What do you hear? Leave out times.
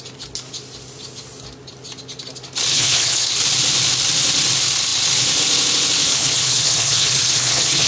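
Lego pneumatic inline-12 engine running on compressed air.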